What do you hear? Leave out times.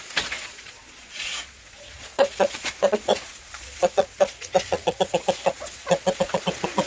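Chickens clucking.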